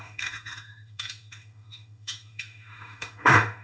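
The stiff, aged blade of a 1942 Sheffield-made soldier's pocket knife being worked open: small metallic clicks and scrapes, then one loud snap about three and a half seconds in as the blade springs into place. The old joint is very difficult to open.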